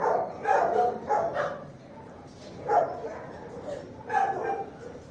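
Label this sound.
dog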